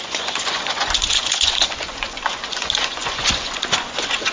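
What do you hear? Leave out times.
Metal climbing hardware on a tree climber's harness and pole spurs clinking and rattling, with irregular sharp clicks and knocks as he shifts his footing on a small stem.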